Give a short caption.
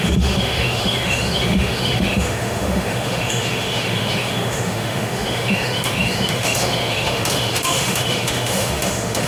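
Birds singing in repeated short chirping phrases over a low steady hum.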